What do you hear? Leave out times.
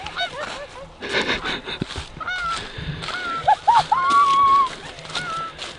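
Canada geese honking repeatedly in short arched calls.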